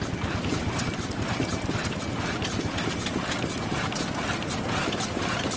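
1917 Austral 3.5 hp portable oil engine running: a steady low beat with a train of regular sharp ticks.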